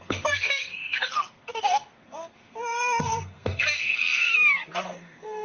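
A baby laughing in short, high-pitched bursts, with a longer squealing laugh about three and a half seconds in. A few sharp knocks fall among the laughs.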